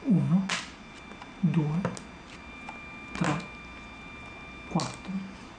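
A man's voice saying four short single words about a second and a half apart, counting off cards from the top of the deck. Two sharp clicks come alongside the words.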